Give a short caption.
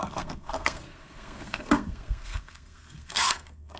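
Red Milwaukee cordless driver running in several short spurts as it drives the mounting screws of a replacement receptacle into the outlet box, with handling clicks between spurts.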